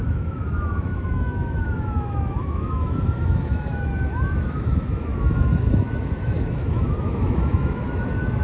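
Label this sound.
siren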